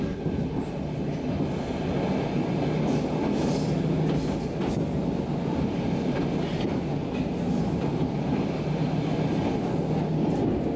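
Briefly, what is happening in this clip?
Stockholm Metro C6 subway train heard from inside the carriage as it runs from a station into a tunnel: a steady rumble of wheels on the rails with scattered clicks.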